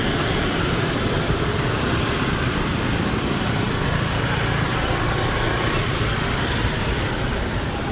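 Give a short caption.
Close-range street traffic: motorcycle and car engines running and passing in a steady low rumble.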